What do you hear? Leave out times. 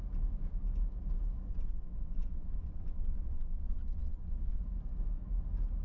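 Road noise inside a moving car on a wet road: a steady low rumble of tyres and engine, with small ticks and rattles scattered throughout.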